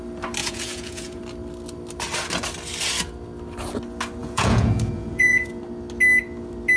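Microwave oven door shut with a loud thud about four and a half seconds in, followed by three short keypad beeps as its buttons are pressed to set the heating time. Light handling of the paper plate before the door closes.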